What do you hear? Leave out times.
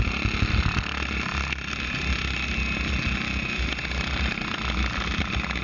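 Flathead four-stroke kart engine running flat out on a dirt oval, heard from on board amid the drone of the surrounding karts and wind noise.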